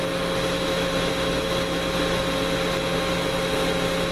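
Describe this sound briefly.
Industrial screw air compressor machinery running: a loud, unchanging hum with a steady high whine.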